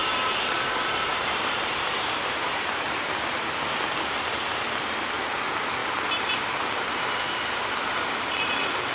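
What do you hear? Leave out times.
Steady rain falling: an even hiss throughout.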